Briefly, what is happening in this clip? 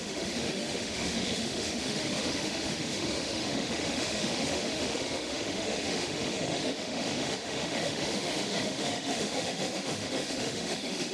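Freight cars of a passing train rolling by at close range: a steady, loud noise of steel wheels running on the rails. A locomotive horn blast cuts off just as it begins.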